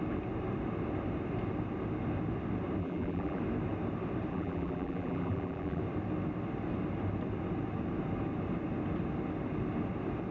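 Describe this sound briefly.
Steady rumble inside the cabin of a Boeing 747 moving slowly on the ground, its four jet engines running at low thrust.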